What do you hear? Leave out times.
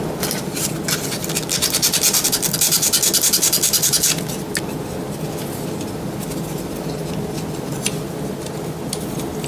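Thin laser-cut wooden model pieces handled and pressed together by hand.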